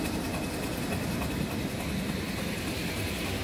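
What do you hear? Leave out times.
Class 31 diesel-electric locomotive's English Electric V12 diesel engine ticking over at idle, a steady low rumble with a faint even hum over it.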